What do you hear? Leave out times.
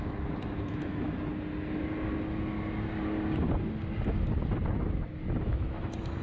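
Can-Am Maverick X3 Turbo RR side-by-side's turbocharged three-cylinder engine running at a steady trail cruise.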